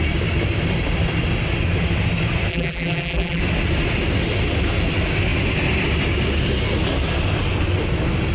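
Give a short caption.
Freight train of CSX coal hopper cars rolling past, a steady rumble of steel wheels on the rails.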